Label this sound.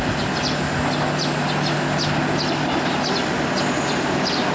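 train engine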